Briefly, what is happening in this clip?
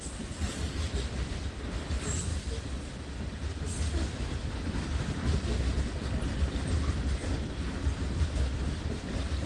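Freight cars of a BNSF train rolling past: a steady rumble of steel wheels on rail, with high-pitched wheel squeal coming and going.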